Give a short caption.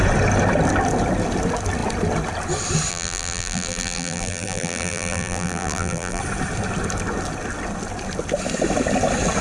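Underwater sound heard through a dive camera's housing: a continuous muffled rush of water in a current, with a few brief swells of higher hissing, typical of a diver's regulator breathing and exhaled bubbles.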